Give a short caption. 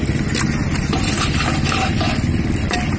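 Beef pieces sizzling in a hot metal pot while a perforated steel skimmer ladle stirs them, scraping and knocking against the pot in irregular sharp clacks.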